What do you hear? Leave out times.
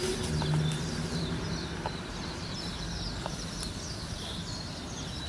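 Golden retriever puppy chewing, with faint scattered clicks of its teeth, while small birds twitter in the background.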